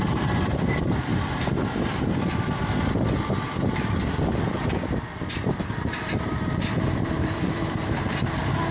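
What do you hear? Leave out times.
Kubota tractor's diesel engine running as the tractor drives along, its pitch rising and falling with the throttle, with frequent rattling knocks from travelling over the rough dirt track.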